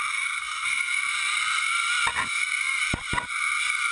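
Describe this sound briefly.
Zip line trolley's pulley wheels running fast along the cable.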